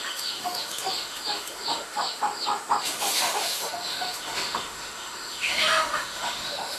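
Chicks peeping: a rapid run of short, high, falling peeps, about four a second, with a brief rustle about five and a half seconds in.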